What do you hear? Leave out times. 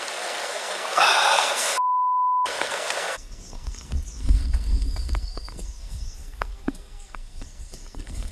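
Wind rushing on the microphone and a short muffled word.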